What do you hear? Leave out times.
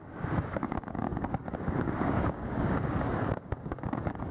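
Aerial firework shells bursting in a rapid, continuous barrage, the bangs running together into a dense rumble.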